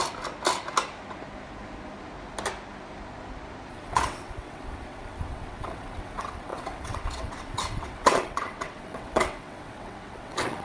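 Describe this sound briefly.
Irregular taps, clicks and knocks of hard plastic as a baby's hands pat and handle plastic toys on a playpen ledge, some in quick clusters.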